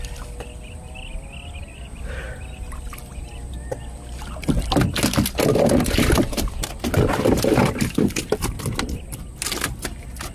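Water splashing and sloshing, starting about four and a half seconds in, as a swimmer comes alongside a small wooden boat and grips its edge. Near the end, freshly speared tilapia flap and splash in the water at the bottom of the boat.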